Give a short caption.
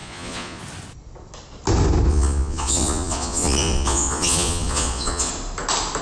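Table tennis rally: the ball clicks sharply off the bats and the table in quick succession.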